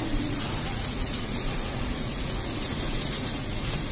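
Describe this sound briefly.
Fish fillets frying in hot oil in a skillet, a faint steady sizzle.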